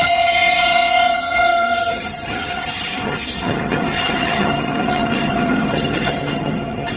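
A lone Indian Railways WAG electric freight locomotive sounds its horn in one long, loud blast lasting about two seconds. It then rumbles past over the track close by.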